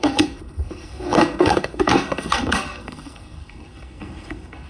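Sharp plastic clicks and knocks, about nine in the first three seconds, as the lid of an electric food chopper is fitted and locked onto its bowl.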